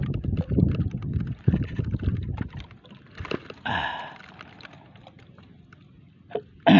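Clicks and knocks of handling aboard a small wooden outrigger boat over a low rumble of water and wind for about three seconds, then a short pitched sound about four seconds in. Near the end comes the loudest sound, about half a second long, whose pitch rises briefly then falls.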